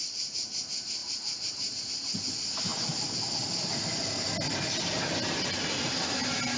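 ETR 500 Frecciarossa high-speed train approaching and running through a station at speed. First comes a high hiss from the rails, pulsing several times a second. From about two and a half seconds in, the train's rushing grows steadily louder as it arrives and passes close by.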